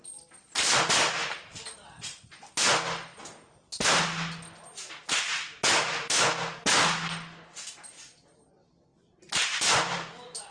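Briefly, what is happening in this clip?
.38 Super semi-automatic pistol firing a long string of loud shots, irregularly spaced, each with a short ringing echo.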